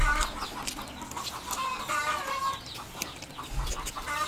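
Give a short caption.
Close-up eating sounds: wet chewing, lip smacks and clicks of someone eating puri dipped in curry by hand. Chickens cluck in short calls throughout, behind the eating.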